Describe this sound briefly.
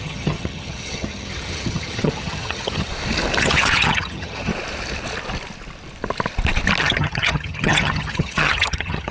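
Tona kiteboard planing over choppy sea.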